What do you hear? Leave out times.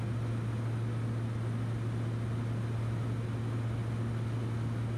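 Steady cabin drone of a de Havilland Canada DHC-6-300 Twin Otter's twin PT6A turboprop engines and propellers in level cruise, heard from inside the cabin: a loud, even engine noise with a strong low hum.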